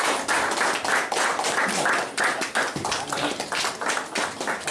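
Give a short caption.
A group of people applauding, starting suddenly and carrying on steadily.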